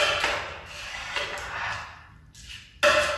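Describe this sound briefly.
Metal spoon clinking and scraping against a glass baking dish while scooping out mashed cassava purée: about seven uneven strikes, each with a short glassy ring.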